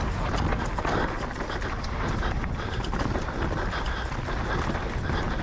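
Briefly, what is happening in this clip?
Mountain bike descending a rough enduro trail at speed, heard from a body-mounted action camera: constant wind rush on the microphone with dense, irregular rattling and clattering of the bike and tyres over rocks and roots.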